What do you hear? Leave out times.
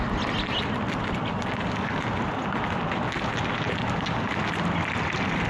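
Steady outdoor background noise with light, scattered footsteps on asphalt.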